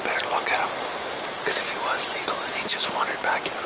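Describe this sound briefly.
A person whispering in short, breathy phrases with hissy consonants.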